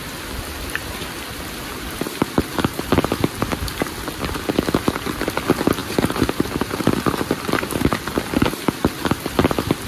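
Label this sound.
rain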